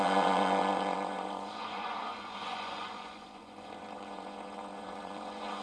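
AM reception through a Columbus model 26P valve radio's loudspeaker: a steady droning tone with overtones over a hiss of static. It is loudest in the first second and a half and then fades.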